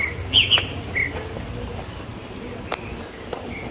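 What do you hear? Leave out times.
Small birds calling outdoors: a quick, high chirp repeats over and over.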